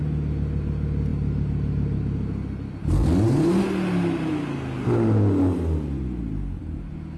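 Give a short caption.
Audi RS3 Sportback 8V's turbocharged five-cylinder engine revved while stationary, through an ARMYTRIX cat-back valvetronic exhaust. About six sharp blips, each climbing fast and falling slowly back to idle, with idling in between.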